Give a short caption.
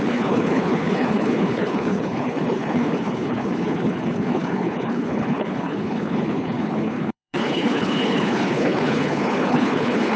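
Madrid Metro trains running past an underground platform.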